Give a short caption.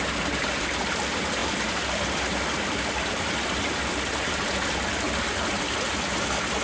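Mountain stream rushing over rock ledges in small cascades into a clear pool, a steady rush of water.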